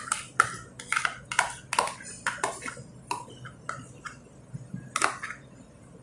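Steel spoon scraping and tapping thick curd out of a plastic tub into a bowl: a quick, uneven run of sharp clicks and scrapes that thins out after about three seconds, with one louder click about five seconds in.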